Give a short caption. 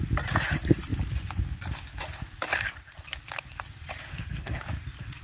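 Metal spatula stirring crabs in a wok: irregular clacks and knocks of the spatula against the pan and the crab shells, with short bursts of scraping.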